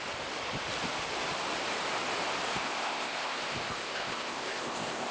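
Small waves breaking and washing up a sandy beach: a steady rushing hiss of surf.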